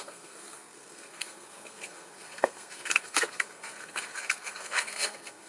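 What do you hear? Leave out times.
Hands handling a small cardboard phone box and its insert: scattered light clicks and taps.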